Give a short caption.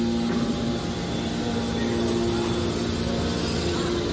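Hydraulic scrap-metal baler's power unit running: electric motors and hydraulic pump giving a steady hum, with two held droning tones that drop out and come back.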